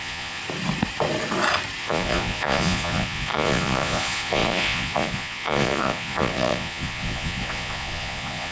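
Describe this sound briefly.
A metal spoon stirring in an earthen clay pot, with irregular light clicks and scrapes as it knocks against the pot, over a faint sizzle. The spice powders are being mixed into the onion-tomato masala frying in oil.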